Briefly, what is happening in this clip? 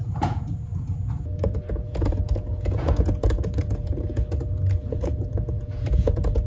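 Typing on a laptop keyboard.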